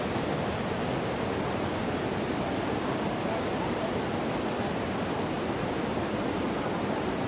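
Whitewater river rapids rushing steadily over rocks, a constant even roar of churning water.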